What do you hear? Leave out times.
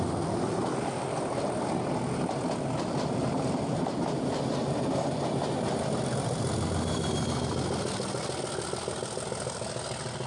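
Class 37 diesel locomotives with English Electric V12 engines growling under power as a test train passes.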